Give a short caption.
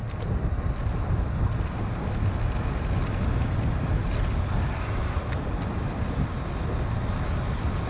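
Steady rush of wind and road noise picked up by the camera microphone on a moving bicycle.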